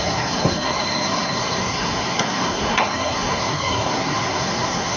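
Steady background hum of a busy exhibition hall, with faint steady tones running through it. A single sharp click about three seconds in is the loudest sound.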